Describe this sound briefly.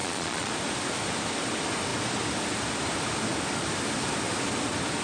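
Sea surf.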